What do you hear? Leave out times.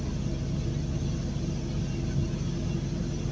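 Truck engine and road noise heard from the cab while cruising and gathering speed on a highway: a steady low drone.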